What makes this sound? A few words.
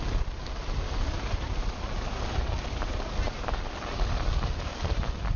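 wind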